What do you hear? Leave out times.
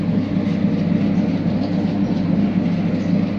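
Steady low rumbling background noise.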